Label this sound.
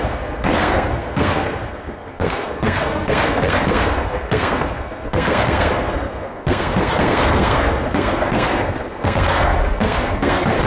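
fireworks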